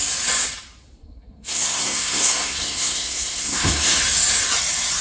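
Bissell Steam Shot handheld steam cleaner jetting steam from its nozzle in a steady hiss. It cuts off just under a second in, then starts again about half a second later.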